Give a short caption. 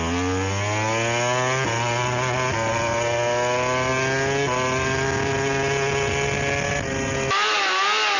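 Yamaha MotoGP racing motorcycle engine accelerating hard, its pitch climbing and dropping back at each of several upshifts.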